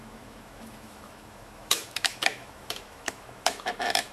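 A run of light, irregular clicks and taps from hard objects being handled, starting about two seconds in.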